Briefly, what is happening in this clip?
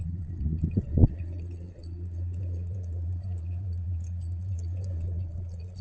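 Spinning rod and reel being worked to retrieve a lure.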